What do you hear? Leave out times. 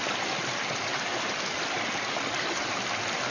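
Running water, like a stream flowing steadily, with small splashes and ticks.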